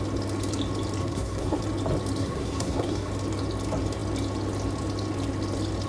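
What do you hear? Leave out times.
Pork binagoongan simmering in a frying pan on a gas stove, a steady hiss.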